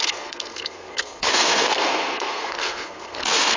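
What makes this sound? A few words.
gun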